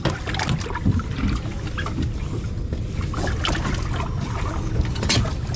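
Steady low rumble aboard a small fishing boat on the water, with a few short knocks and clicks from handling on deck.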